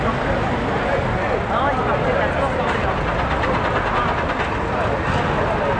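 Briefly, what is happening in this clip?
Military vehicles driving past in a parade, their engines making a steady low rumble, with people's voices over it.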